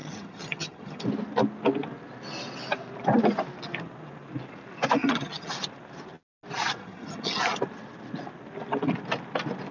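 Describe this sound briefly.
Irregular clicks, knocks and light rattles inside the cab of a moving snowplow truck, over a faint low running noise.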